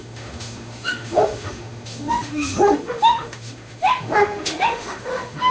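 Dogs in a kennel barking and yipping: about ten short barks, irregularly spaced.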